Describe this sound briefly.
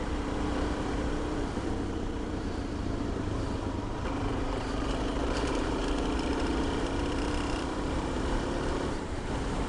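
Motorcycle engine under way, heard through a helmet-mounted lavalier mic.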